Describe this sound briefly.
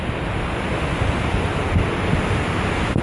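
Steady rushing noise on a handheld camera's microphone.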